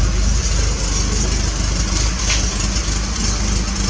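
A 1980 Triumph TR7's 2.0-litre slant-four engine idling steadily, ticking over to warm up through a newly fitted mid silencer.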